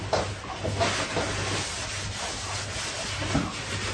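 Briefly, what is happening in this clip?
Close-up eating sounds.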